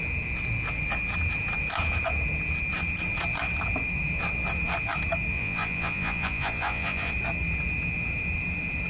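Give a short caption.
Kitchen knife slicing and shaving a white vegetable held in the hand, giving irregular sharp clicks, a few of them louder. Under it, night insects keep up a steady high-pitched trill.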